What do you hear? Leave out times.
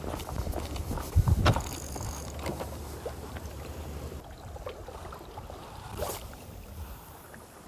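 Sea water lapping against the rocks of a seawall, with wind on the microphone and scattered knocks and clicks of fishing gear being handled.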